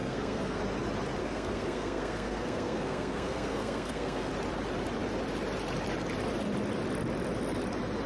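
River water running steadily over stony shallows, an even wash of water noise, with a slightly louder stretch and a small knock about six and a half seconds in.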